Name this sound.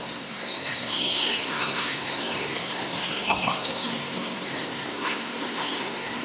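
bird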